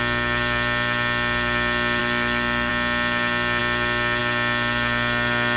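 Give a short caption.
Steady electrical mains hum with a buzzy edge, holding one pitch without change.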